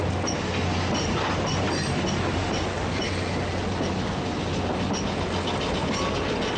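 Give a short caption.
A train hauled by a DE10 diesel locomotive passing close by. A low, steady engine drone gives way to the rumble of wheels on rail with scattered clicks over rail joints as the coaches go past.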